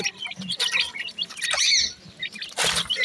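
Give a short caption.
Francolin chicks giving many short, high chirps while they forage, with brief scratchy, rustling noises in between as they peck among gravel and stones.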